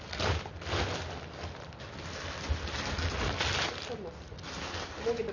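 Clear plastic bags crinkling and rustling as they are handled and lifted out of a cardboard box, in irregular bursts.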